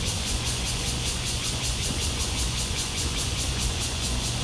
淡水海關碼頭, New Taipei City - Facing the river
At the quayside, Cicadas cry, The sound of the river, Traffic Sound
Zoom H2n MS+XY
New Taipei City, Taiwan